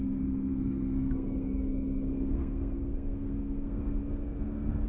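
Triumph Tiger 800's three-cylinder engine running steadily at an even cruising speed, with wind rumble on the microphone.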